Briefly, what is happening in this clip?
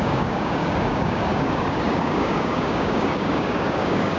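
Steady rushing of ocean surf mixed with wind on the microphone, loud and unbroken, with no distinct hoofbeats or calls standing out.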